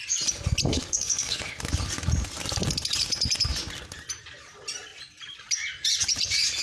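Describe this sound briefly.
Caged lovebirds chirping and squawking in rapid, overlapping high calls, with the flock sound changing abruptly several times.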